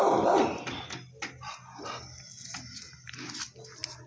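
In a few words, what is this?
dog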